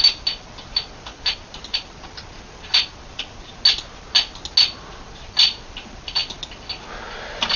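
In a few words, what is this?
computer mouse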